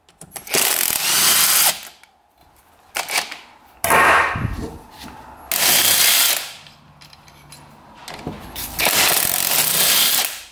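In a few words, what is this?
power drill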